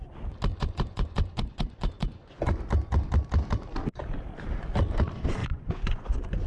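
Paintball markers firing in rapid bursts of sharp shots, several a second, with short pauses between the bursts.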